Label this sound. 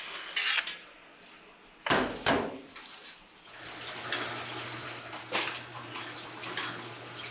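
packaging machine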